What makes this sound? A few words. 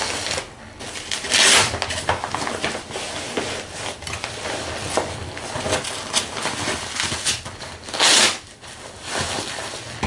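hook-and-loop fastener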